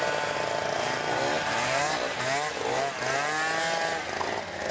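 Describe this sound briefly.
Several scooter engines revving at once, their pitch rising and falling and overlapping.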